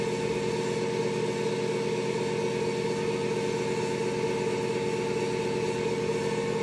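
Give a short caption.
A motor or engine running steadily at constant speed: an unchanging droning hum with a strong mid-pitched tone.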